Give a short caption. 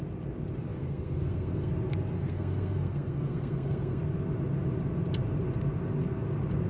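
Steady low hum of a car idling, heard from inside the cabin.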